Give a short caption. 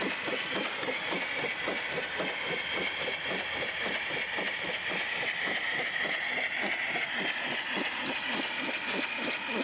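Steam donkey hoist engine running under steam, with a fast, even chuffing and a constant steam hiss.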